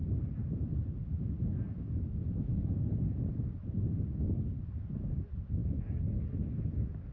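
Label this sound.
wind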